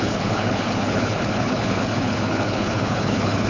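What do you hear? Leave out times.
Steady drone of a Cessna P210 Silver Eagle's turboprop engine and propeller heard inside the cockpit in flight.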